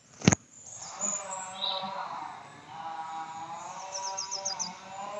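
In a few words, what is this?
sheep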